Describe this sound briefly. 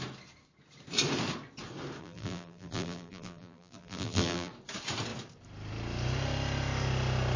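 Scattered clattering knocks of metal parts being handled.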